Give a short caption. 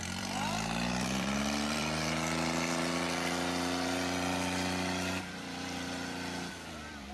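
John Deere tractor diesel engine at high revs under heavy pulling load.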